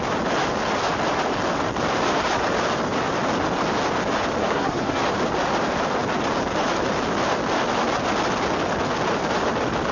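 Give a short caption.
Wind rushing steadily over a microphone held out of a moving steam train, over the running noise of the train hauled by Great Northern Railway V class 4-4-0 compound No. 85 Merlin.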